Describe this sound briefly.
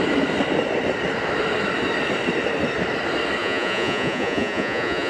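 Amtrak passenger train passing close by.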